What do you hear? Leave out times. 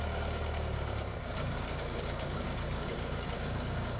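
Case 580E backhoe's diesel engine being started.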